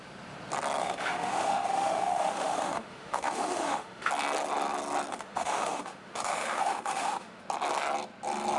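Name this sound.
coconut machine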